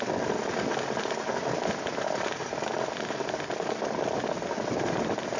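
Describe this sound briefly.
Iceboat runner blade scraping and rumbling steadily over the ice as the boat sails.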